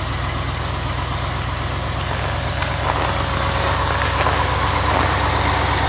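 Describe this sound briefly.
Jeep Grand Wagoneer engine idling steadily just after a cold start.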